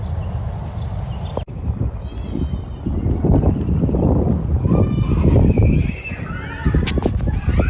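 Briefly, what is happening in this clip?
Black Hornet nano drone's rotor hum, faint over wind noise on the microphone.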